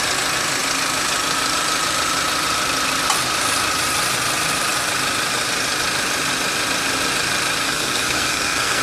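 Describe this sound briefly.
Car engine idling, heard close up under the bonnet, with a steady high whine running over it: the odd noise the engine is making.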